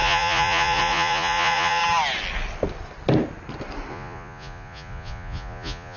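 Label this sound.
electric motor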